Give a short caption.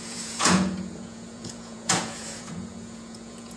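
Knocks and scrapes of a microwave oven's sheet-metal case being handled and turned around on a workbench.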